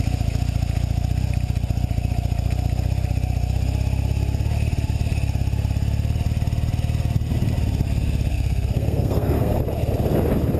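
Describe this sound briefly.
Honda CB450SC Nighthawk's 447 cc parallel-twin engine running steadily as the motorcycle is ridden slowly over a rough dirt road.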